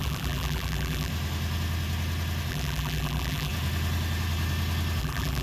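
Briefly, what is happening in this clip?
Chevrolet Monza's swapped-in V8 idling steadily. It is heard first over the open engine bay, with plenty of mechanical noise above the low engine note.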